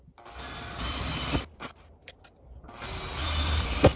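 Cordless drill with a metal drill bit running in two bursts of about a second each, boring out the hole in a steel bottle cap, with a sharp knock as the second burst ends.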